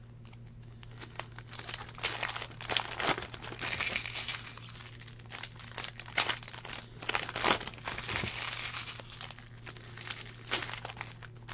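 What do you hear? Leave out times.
Foil-wrapped trading-card packs being handled and torn open, the wrappers crinkling and tearing, with scattered clicks and taps of packs and cards on the table.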